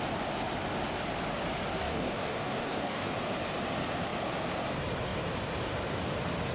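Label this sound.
fountain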